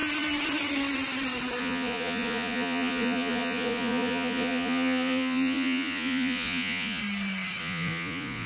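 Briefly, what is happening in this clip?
Electric concrete needle vibrator's motor running with a high whine that slowly sags in pitch.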